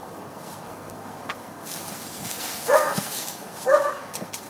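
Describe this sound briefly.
A dog barking in play at a basketball.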